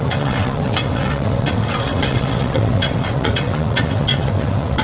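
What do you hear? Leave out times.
Metal spatula clattering and scraping on a pav bhaji tawa in quick, irregular strokes while the bhaji sizzles, over a steady low hum.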